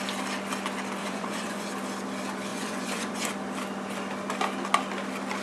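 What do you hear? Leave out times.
Pancake batter being beaten by hand in a bowl: a utensil clicking and scraping against the bowl.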